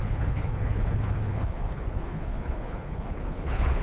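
Steady open-air noise on a cruise ship's deck: a low hum under a wash of wind over the microphone. The hum drops out about one and a half seconds in, and the noise grows louder and brighter near the end where the recording is cut.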